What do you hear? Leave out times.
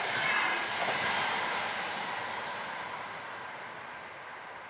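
Finnish VR Intercity passenger carriages passing close by at speed, the wheels clattering on the rails.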